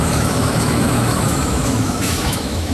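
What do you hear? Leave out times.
Automatic toilet paper and kitchen towel production line running.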